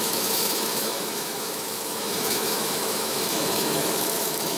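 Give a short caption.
Vacuum cleaner running steadily as its hose wand sucks aquarium gravel out of a shag rug.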